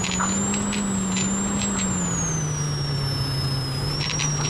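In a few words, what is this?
UTV engine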